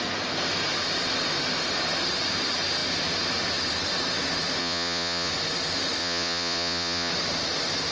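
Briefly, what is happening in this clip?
Eurocopter EC135 helicopter running on the ground with its rotor turning: a loud, steady twin-turboshaft whine over rotor noise.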